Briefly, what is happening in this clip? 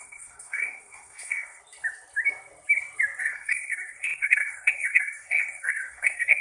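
Yellow-vented bulbul (trucukan) singing long runs of quick, bubbly repeated phrases. It sings in three bouts.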